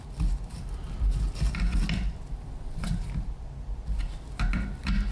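Hand screwdriver turning small screws into the rear of a Valeo car alternator, with scattered light metal clicks and scrapes; the sharpest clicks come near the end.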